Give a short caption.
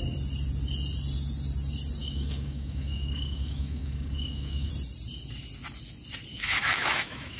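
Night insects chirping and trilling steadily.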